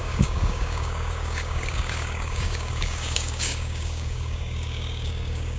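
Small engine running steadily at a constant speed, with a few faint clicks and scrapes over it.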